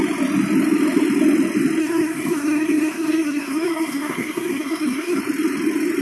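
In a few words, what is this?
tractor engine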